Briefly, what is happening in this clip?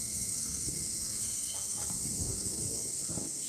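Steller's sea eagle calling.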